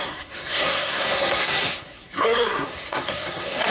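A person gasping: a breathy, drawn-out intake of about two seconds, then a short voiced 'oh' about two and a half seconds in.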